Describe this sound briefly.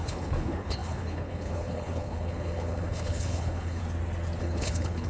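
A steady low mechanical hum with a few light clicks and taps of hardware being handled, as screws are worked loose on the roof rails.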